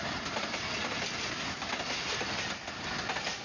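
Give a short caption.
Passenger train passing close by at speed.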